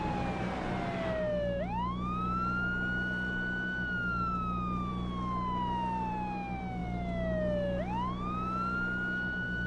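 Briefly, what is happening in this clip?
Police car siren wailing.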